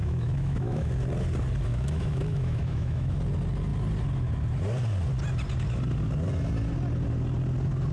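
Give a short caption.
Sport motorcycle's engine running under way.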